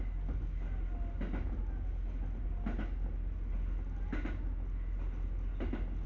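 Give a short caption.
A train running along the line, heard from inside the carriage: a steady rumble with the clickety-clack of the wheels over the rail joints.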